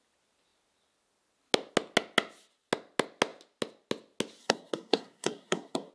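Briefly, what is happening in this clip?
Cork filler on a shoe's bottom being rasped level by hand.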